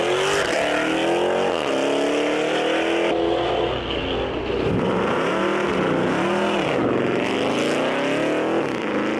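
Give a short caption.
A car engine revved hard several times, its pitch climbing and falling again and again.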